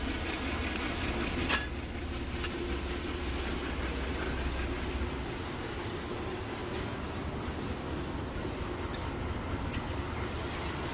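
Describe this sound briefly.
Loaded iron-ore gondola wagons rolling slowly past with a steady low rumble, their steel wheels knocking over rail joints now and then, with faint wheel squeal.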